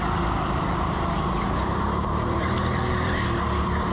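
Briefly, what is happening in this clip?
Rental go-kart being driven flat out on an indoor concrete track, heard from on board: a steady, loud motor hum with tyre noise, and short tyre squeals as it slides through the corners several times.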